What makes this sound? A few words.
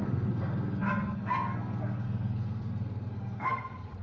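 dog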